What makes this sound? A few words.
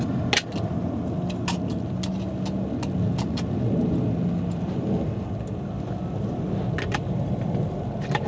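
rifle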